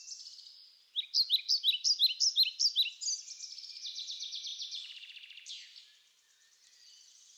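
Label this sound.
bird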